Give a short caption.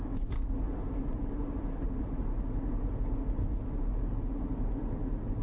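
Cabin noise of a 2013 Chevrolet Equinox with the 2.4-litre four-cylinder on the road: a steady low rumble of engine and tyres.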